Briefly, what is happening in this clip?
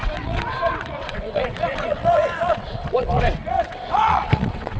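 Rugby referee's running footfalls on an artificial-turf pitch, picked up close by a body-worn camera as a steady run of thuds with clothing rustle.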